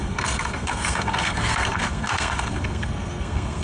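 Soft scraping and rustling handling noises in a few short, irregular bursts.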